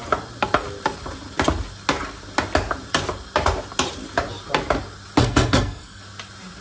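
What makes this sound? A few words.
knocking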